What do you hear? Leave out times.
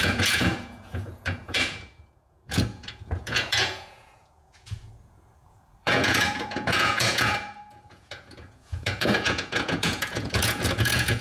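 Socket ratchet clicking rapidly as nuts are tightened on a folding loading ramp's bolts, in long runs broken by short pauses.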